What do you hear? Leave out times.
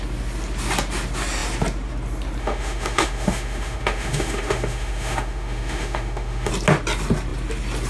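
A cardboard box being opened by hand: its lid flap is lifted and folded back.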